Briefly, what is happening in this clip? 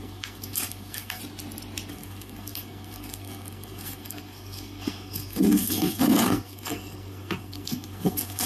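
Packaging being torn open and handled: the outer wrap of a cardboard mattress box tearing and rustling as it is peeled off, and the box's cardboard flaps being pulled open.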